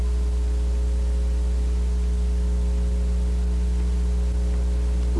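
Steady low electrical mains hum with faint steady overtones, and piano notes starting right at the end.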